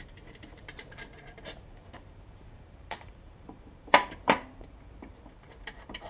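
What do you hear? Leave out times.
Hand tools and metal parts being handled: scattered clicks and clinks, a couple with a short metallic ring.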